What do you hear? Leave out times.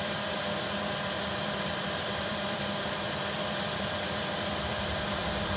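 Steady mechanical hum with a few faint constant tones and no distinct events.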